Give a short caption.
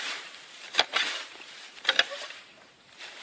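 A rake scraping through dry leaf litter and soil, with sharp knocks as it strikes the ground and buried objects.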